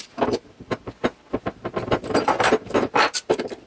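Steel bar clamps clinking and rattling as they are handled and set onto a glue-up: a quick run of metallic clicks and clanks, thickest in the second half.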